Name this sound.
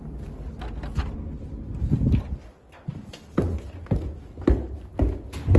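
footsteps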